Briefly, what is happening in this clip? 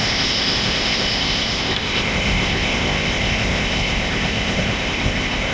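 Monsoon-swollen river in flood, muddy water rushing steadily with a constant hiss-like rush.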